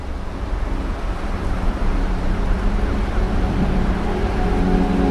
Soundscapes > Urban
Urban Hell
Slow, lush title track, rainy city with sirens, etc.
rain, urban, atmosphere, cops, riot, city